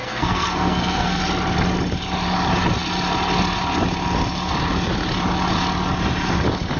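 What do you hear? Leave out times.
US Coast Guard MH-65 Dolphin helicopter hovering low over the water, its rotor beating fast and evenly over a steady hum.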